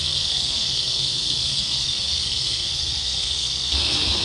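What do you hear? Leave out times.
Steady, high-pitched drone of an insect chorus in the bush, with a faint low rumble beneath.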